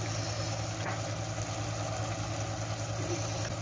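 Tomato-onion masala simmering and sizzling gently in a steel pot, over a steady low mechanical hum. There is one light click about a second in.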